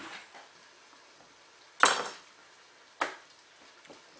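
Metal kitchen knife knocking on a wooden worktop: a sharp clack with a short ring about two seconds in, then a second, shorter knock about a second later.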